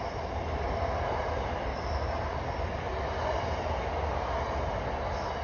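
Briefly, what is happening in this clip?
Freight train of container wagons rolling past close by: a steady rumble of wheels on rail with short high-pitched wheel squeals here and there.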